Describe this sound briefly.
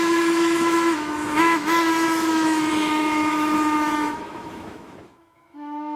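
Steam locomotive whistle blowing four long blasts with short breaks, heard from aboard the moving train over the clatter of its wheels. After a break, two more long, steady blasts on a steam whistle come in clean, without the rail noise.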